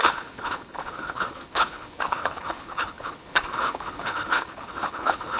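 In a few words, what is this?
footsteps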